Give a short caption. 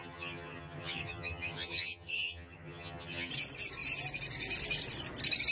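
Rosy-faced lovebirds calling.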